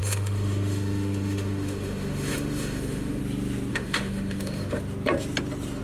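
A few sharp metallic knocks and clinks from a slide hammer with a CV-axle adapter, worked against a front CV axle that is rusted fast in its bearing bracket. They fall over a steady low hum.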